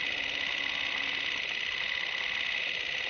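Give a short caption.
A steady, even hiss, strongest in the upper-middle range.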